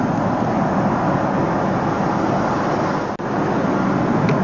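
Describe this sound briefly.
Steady cabin noise inside a Boeing 777-300ER airliner: an even rushing hum.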